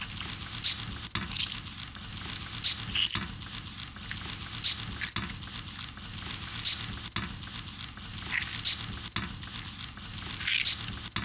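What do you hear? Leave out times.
Sound played back from a video soundtrack.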